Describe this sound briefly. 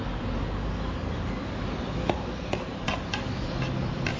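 Slotted steel ladle clinking against a large steel serving tray and a small bowl as broth is ladled out, in scattered short clinks over a steady low din.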